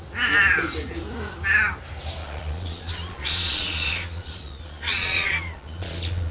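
Kitten meowing, about four high-pitched meows roughly one to two seconds apart, the third one drawn out longer.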